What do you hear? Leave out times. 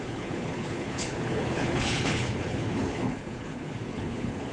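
Suburban train running along the track, heard from inside its vestibule: a steady rumble of wheels on rail.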